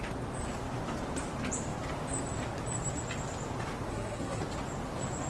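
Small songbirds giving thin, very high calls: several short notes and one longer, slightly falling call about two and a half seconds in, with a few faint light ticks over a steady background hiss.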